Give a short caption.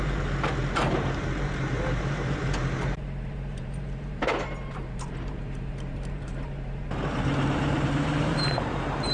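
Tow vehicle's engine running while it pulls a munitions trailer, with a wavering engine note and scattered metallic clanks and knocks.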